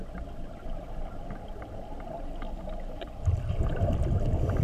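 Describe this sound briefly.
Scuba diver breathing through a regulator underwater.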